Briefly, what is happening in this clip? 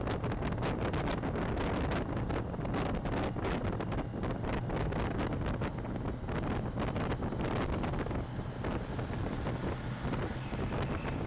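Loud wind buffeting and crackling on the microphone at road speed on a moving motorcycle, over the steady low drone of motorcycle engines.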